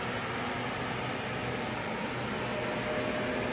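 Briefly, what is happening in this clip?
Shark upright bagless vacuum running steadily as it is pushed back and forth over carpet.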